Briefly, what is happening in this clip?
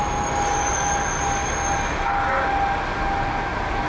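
Diesel bus engines running in street traffic as buses move past close by, with a faint steady whine over the engine noise.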